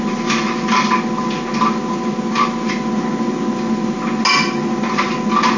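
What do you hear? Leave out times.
Small clicks and knocks of utensils and dishes handled on a kitchen counter, scattered irregularly.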